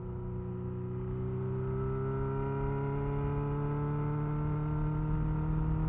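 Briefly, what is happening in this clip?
1975 Honda CB550F's inline-four engine running at road speed, its note climbing slowly and breaking briefly a few times, with wind rushing over the microphone.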